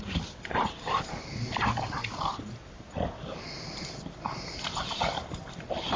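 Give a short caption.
Black Labrador retriever making short, irregular noises while play-fighting, mixed with quick clicks and knocks.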